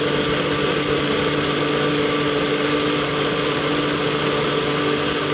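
Small electric blender running steadily at a constant pitch, blending a banana and egg mixture.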